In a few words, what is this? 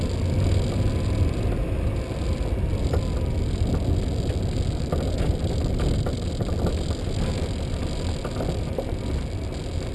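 road rumble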